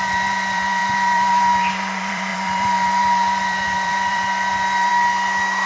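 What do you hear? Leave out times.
A homemade high-voltage 'ultrasonic' inverter running under a lamp load: a high electrical whine with overtones over the rush of its high-speed cooling fan.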